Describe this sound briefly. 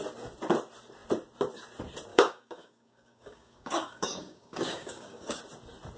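Irregular knocks, thuds and clatters at an uneven pace, some sharp and loud, with softer handling noise between them.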